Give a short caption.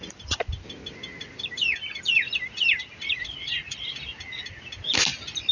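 Birds calling faintly in quick, short falling chirps.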